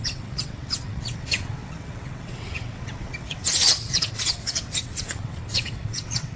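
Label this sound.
animal call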